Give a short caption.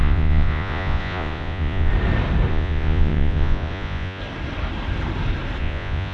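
Airbus A320's CFM56 jet engines running as the airliner comes in to land, with a faint high whine that falls slightly in pitch. Strong wind buffets the microphone, giving a gusty low rumble.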